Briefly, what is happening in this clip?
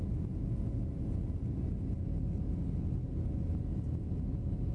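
Steady cabin noise of a Boeing 737-700 in flight, heard from a window seat over the wing: a deep rush of airflow and the CFM56 turbofan engines, with a faint steady hum running through it.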